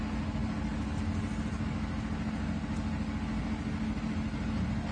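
A steady, even low machine hum with a faint hiss, with no distinct strokes or knocks.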